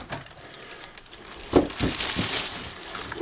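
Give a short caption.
Thin plastic bag crinkling and rustling around a full-size football helmet as it is worked out of its cardboard box, with cardboard scraping and a few sharp knocks.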